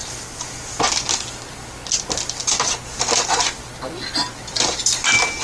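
Snack wrappers crinkling and rustling as they are dug through in a cardboard box, with scattered soft clicks and one sharper click near the end.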